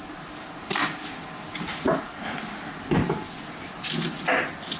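A few faint, separate knocks and taps of things being handled and set down on a desk, the loudest about three seconds in.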